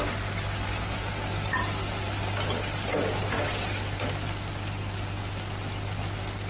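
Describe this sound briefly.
Dal vadas being lifted out of hot oil in a metal kadai with a slotted spoon: a handful of light taps and scrapes of the spoon against the pan.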